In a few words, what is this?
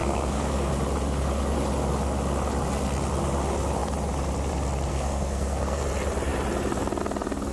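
helicopter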